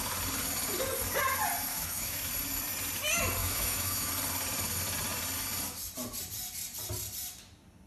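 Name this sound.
robot servo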